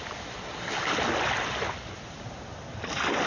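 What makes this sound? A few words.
ocean waves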